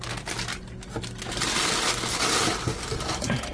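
Plastic inner bag of a cake mix crinkling and crackling as it is shaken out over a mixing bowl, with a run of small crackles that is busiest about one and a half seconds in.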